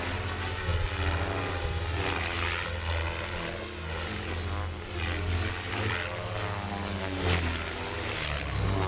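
Compass Atom 500 electric RC helicopter in aerobatic flight: the main rotor's blade noise and the motor's high whine, rising and falling in pitch as it manoeuvres, until it sets down on the grass near the end with the rotor still spinning.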